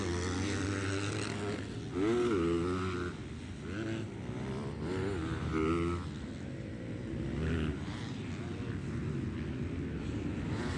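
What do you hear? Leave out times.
Several MX2-class motocross bikes run on the track, their engines revving up and down again and again as the pitch rises and falls.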